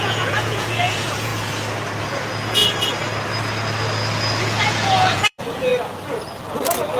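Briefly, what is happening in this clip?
City street traffic noise under a steady low hum, with voices in the background.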